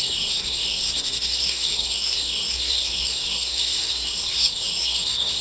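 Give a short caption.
High-voltage arc of a Jacob's ladder spark gap between two upright wires: a steady high-pitched buzz and crackle with irregular louder snaps.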